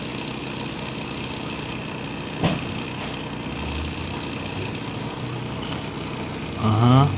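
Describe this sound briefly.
Homemade magnet motor built on a microwave oven transformer coil running steadily with a continuous whir and hum.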